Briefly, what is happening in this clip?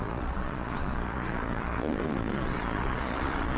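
City road traffic.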